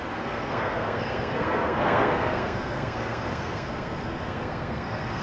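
Twin jet engines of a Japan Airlines Boeing 767-300ER at takeoff thrust as the airliner rolls down the runway. The steady jet roar swells to its loudest about two seconds in as the plane passes, then eases slightly.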